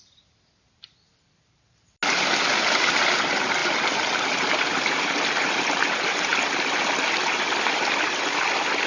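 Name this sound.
stream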